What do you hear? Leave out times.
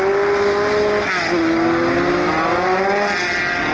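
Historic racing cars' engines at full throttle passing one after another, their pitch rising and falling with revs and gear changes.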